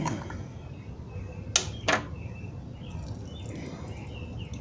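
Jar of minced garlic being opened by hand: a soft click at the start, then two sharp plastic clicks about two seconds in, a fraction of a second apart.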